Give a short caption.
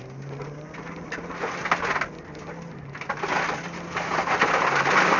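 Heard from inside the cabin, a Subaru STI rallycross car's engine runs hard, its pitch stepping up and down with throttle and gear changes.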